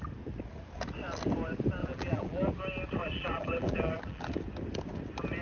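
Indistinct voices talking, over a steady low rumble of wind on the microphone, with a few sharp clicks.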